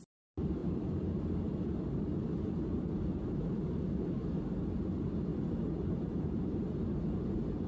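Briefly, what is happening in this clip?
Steady rushing air of a paint booth's ventilation.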